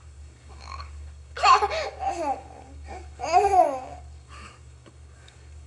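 A toddler laughing and babbling, loudest in two high calls that rise and fall in pitch, about one and a half and three and a half seconds in, over a steady low hum.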